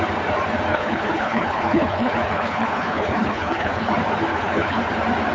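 Steady background noise, with faint soft, wet sounds of idli being mashed into sambar by hand and chewed.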